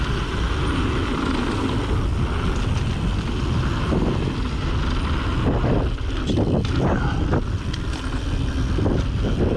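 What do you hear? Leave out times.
Steady wind buffeting the microphone with a continuous low rumble, as on a camera that is moving fast.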